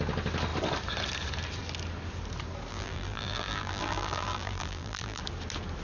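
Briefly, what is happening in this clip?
Gloved hands handling a small potted seedling in a thin plastic nursery pot: irregular crinkling, rustling and sharp clicks of plastic and leaves, over a steady low hum.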